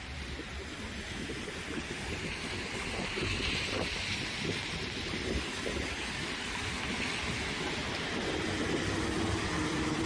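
City street traffic on wet pavement: cars passing with their tyres hissing on the wet road over a low, steady rumble. The hiss swells about three and a half seconds in and again near the end.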